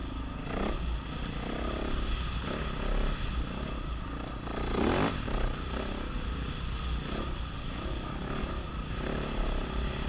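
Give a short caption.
Dirt bike engine running under load on a sandy track, its revs repeatedly rising and falling as the throttle is worked.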